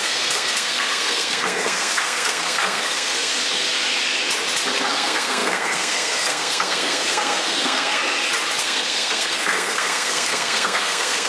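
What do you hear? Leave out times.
Makum four-lane shot glass filling machine running: a loud, steady hiss-like din full of rapid mechanical clicks and clatter.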